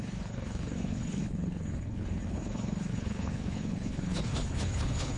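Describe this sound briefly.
Helicopter-like rotor noise.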